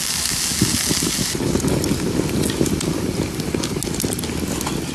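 Fire under a grill grate crackling and hissing faintly, with a few sharp pops, as a cast-iron skillet of potatoes and a pie iron cook over the flames with a light sizzle.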